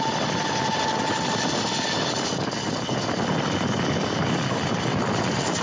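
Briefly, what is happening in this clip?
Bandsaw running and cutting through a wooden block.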